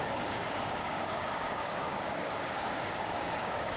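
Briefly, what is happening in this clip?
A freight train of covered box wagons behind a Class 66 diesel passing at speed.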